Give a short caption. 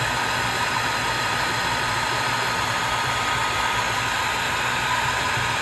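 Swiitol 18-watt diode laser engraver running a job.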